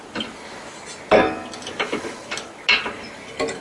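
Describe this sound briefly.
Irregular metallic clinks and taps of hand tools and hardware against a metal front lower crossbar being fitted under a car, with quick bursts of clicks at times.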